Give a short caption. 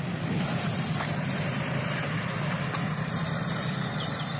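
Kubota B2441 24 HP mini tractor's diesel engine running steadily as it cultivates between crop rows.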